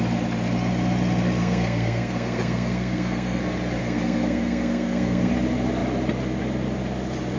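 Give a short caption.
Heavy diesel engine idling steadily.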